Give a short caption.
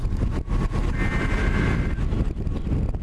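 Strong thunderstorm wind buffeting the microphone with driving rain: a steady, heavy rumble.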